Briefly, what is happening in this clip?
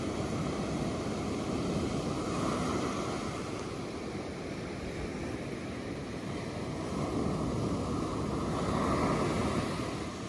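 Ocean surf breaking and washing up a sandy beach, swelling and easing as each wave comes in.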